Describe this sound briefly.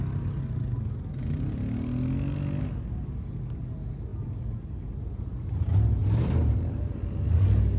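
Off-road side-by-side engine running.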